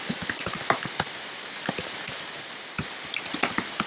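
Typing on a computer keyboard: quick runs of key clicks, with a short pause a little past halfway.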